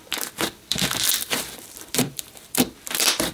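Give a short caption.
Crunchy, 'sizzly' icy-textured slime being kneaded and pressed by hand, crackling and popping irregularly.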